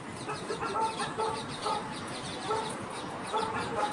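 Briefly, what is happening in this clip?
Rose-ringed parakeet making soft, low chattering mumbles in short clusters.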